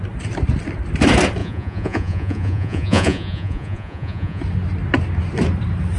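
Two sharp knocks about two seconds apart, the first the loudest, with a couple of fainter clicks later, over a steady low rumble of wind on the microphone.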